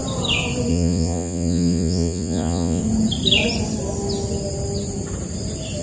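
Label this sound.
bird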